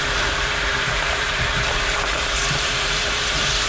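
Sunchoke chips deep frying in raccoon fat: a steady sizzling hiss of hot fat, with a faint steady hum underneath.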